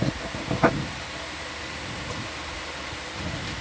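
Two short vocal sounds in the first second, the tail of a laugh, then a steady low room hiss with a faint hum.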